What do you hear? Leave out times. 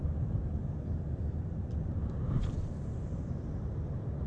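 Steady low engine hum.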